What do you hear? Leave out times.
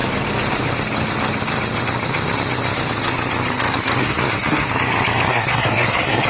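1977 Honda CB550F's air-cooled inline four-cylinder engine idling steadily through its single silencer while it warms up after a cold start in snow.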